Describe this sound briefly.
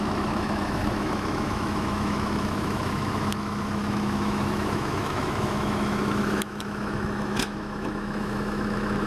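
Case 580N backhoe loader's four-cylinder diesel engine idling steadily with an even hum, broken by a couple of brief knocks.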